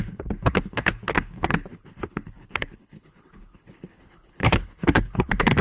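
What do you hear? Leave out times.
A small sheet of green paper crinkled and rubbed right against a microphone's grille.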